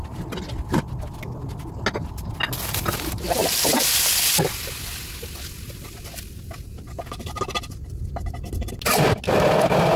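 Kitchen cooking sounds: utensils clicking, knocking and scraping in a pot, with a stretch of hissing about three to four and a half seconds in and a louder rushing noise starting near the end.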